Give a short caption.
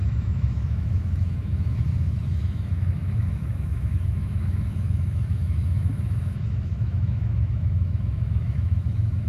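Double-stack intermodal freight train rolling past at a distance, a steady low rumble of wheels on rail with no horn sounding.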